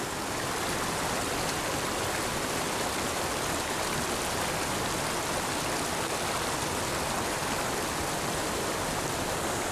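Small mountain creek rushing over rocks and spilling down a small cascade: a steady rush of water.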